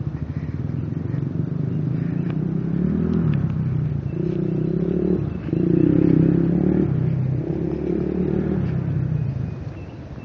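A motor vehicle engine passing by: its hum swells to a peak a little past halfway and fades near the end, the pitch shifting up and down in steps.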